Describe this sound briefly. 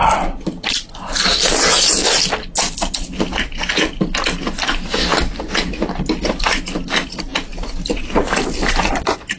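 Close-up eating sounds: chewing cooked crayfish meat and cracking and pulling apart its shell by hand, with many sharp cracks and clicks.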